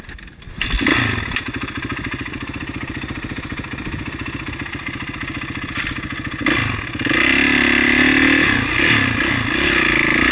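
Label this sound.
motorcycle engine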